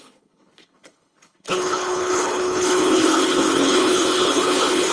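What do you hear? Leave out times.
Jet wood lathe motor running while a turning tool cuts a spinning wooden blank, the rasping of the cut over the motor's steady hum.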